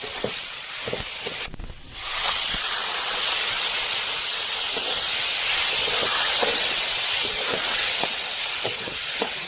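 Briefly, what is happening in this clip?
Onion and ground-spice masala sizzling in a metal kadai, with a flat metal spatula scraping and stirring it round the pan over and over.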